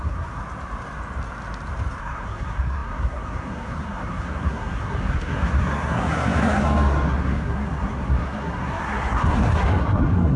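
Two motor vehicles passing close to a moving bicycle: a van swells up and fades about six and a half seconds in, then a car rushes by about nine and a half seconds in. Under it, a steady rumble of wind on the microphone from riding.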